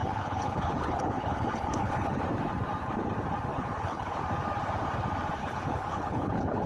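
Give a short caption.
Motorcycle engine running as the bike rides along a rough dirt track.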